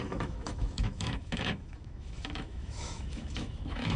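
Fishing reel clicking and ratcheting as a fish takes the line.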